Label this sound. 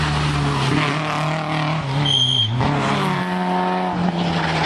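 rally car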